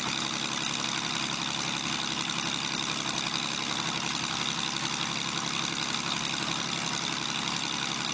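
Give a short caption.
Zlin Z-526 F's Walter M137A inverted six-cylinder air-cooled engine running steadily on the ground with the propeller turning, during the engine check before take-off.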